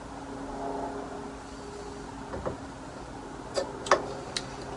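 A few light clicks and knocks from about two and a half to four and a half seconds in, as a stemmed beer glass is set down on a wooden table and the can is handled, over a steady low hum.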